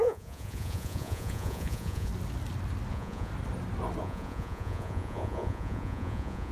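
A dog gives a couple of quick barks at the very start, then a steady low rumble of city traffic runs on, with faint short calls about three and a half and five seconds in.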